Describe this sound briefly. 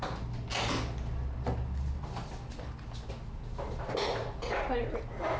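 A sheet of paper rustling and crinkling as a partly folded paper airplane is handled and lifted.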